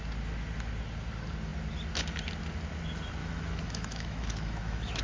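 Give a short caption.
Steady low outdoor rumble of wind on the microphone.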